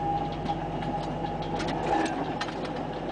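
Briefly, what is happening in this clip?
1926 Whitcomb storage battery mine locomotive rolling along narrow-gauge track, its electric traction motor and gearing giving a steady hum and whine at constant pitch. Steel wheels on the rails add many short clicks and rattles.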